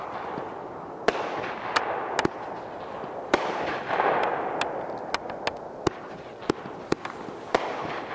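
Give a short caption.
Brothers Openfire 33-shot consumer firework cake firing.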